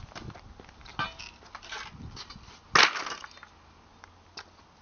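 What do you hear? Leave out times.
Scattered knocks and creaks of wooden pallet boards and a steel pallet-breaker lever as a pallet is worked apart by hand and underfoot.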